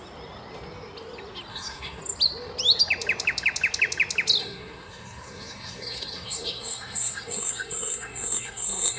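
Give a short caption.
Common nightingale singing.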